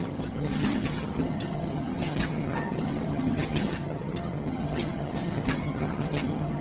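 Steady workshop machinery noise with many irregular sharp metallic clicks and clanks through it.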